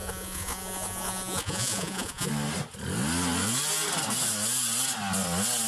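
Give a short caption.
Enduro dirt-bike engines revving up and down as the bikes claw up a steep, rocky trail.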